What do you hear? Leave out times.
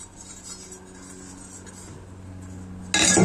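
Angle grinder with an abrasive disc grinding rust off a cut steel shovel blade.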